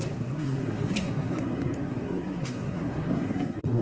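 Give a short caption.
Elevator cab running: a low steady hum with a few light clicks.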